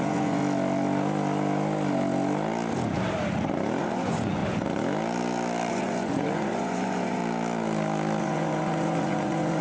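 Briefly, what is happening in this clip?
Mud ATV's engine held at high revs as it churns through deep mud and water, tyres throwing mud.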